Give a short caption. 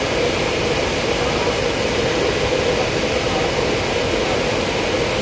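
Steady machinery drone at a docked roll-on/roll-off cargo ship.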